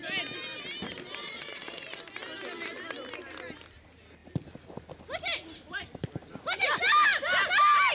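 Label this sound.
players shouting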